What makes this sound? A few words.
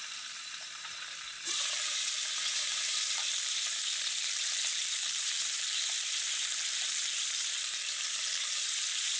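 frying pan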